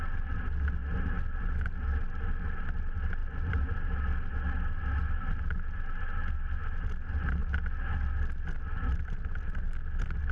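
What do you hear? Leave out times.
Bicycle riding at speed on an asphalt road, heard through a GoPro mounted by the front wheel: loud, steady wind and tyre rumble with a constant hum, and occasional light ticks.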